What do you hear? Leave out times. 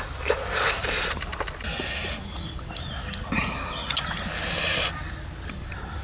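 A steady, high-pitched insect drone from the surrounding forest.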